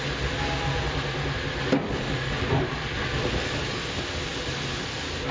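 Steam locomotive's cab full of a steady hiss of steam over a low hum, with one sharp knock about two seconds in and a lighter one just after.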